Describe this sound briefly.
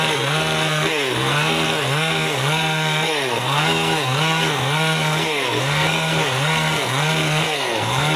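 Stihl MS 382 two-stroke chainsaw ripping lengthwise along a plank at high revs.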